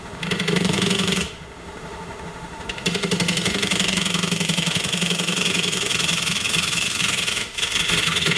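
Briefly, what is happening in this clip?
Wood lathe spinning a green walnut bowl blank while a turning tool hollows out the inside, the cut running in long passes.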